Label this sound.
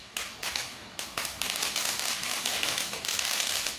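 fireworks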